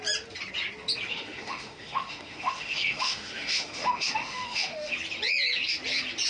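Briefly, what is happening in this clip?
Fischer's lovebirds chattering in shrill, high squawks and chirps that come in irregular bursts.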